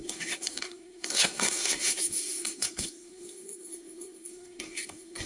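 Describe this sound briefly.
Trading cards handled by hand.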